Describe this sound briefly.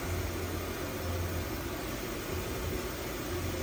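Steady drone of running paper-converting machinery, with a low hum that swells and fades irregularly.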